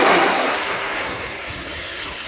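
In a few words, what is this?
sea waves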